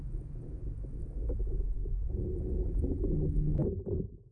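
Muffled low rumble of water moving past a camera in a waterproof housing, heard underwater. About two and a half seconds in a low pitched hum joins it, and after a knock near four seconds the noise falls much quieter.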